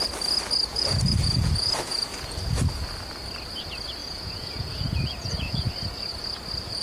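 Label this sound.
insect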